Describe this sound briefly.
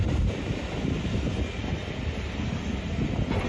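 Steam locomotive and its passenger coaches running along the track, a steady rumble with irregular low thumps.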